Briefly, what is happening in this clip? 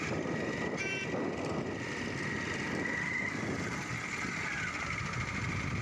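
Motorcycle on the move, its engine running steadily under a loud, even rush of wind over the microphone, with a faint wavering whine in it.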